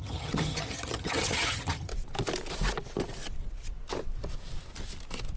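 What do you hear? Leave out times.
Cardboard packaging being handled.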